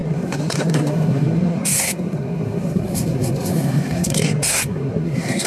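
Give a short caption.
Abrasive blasting in a sandblasting cabinet.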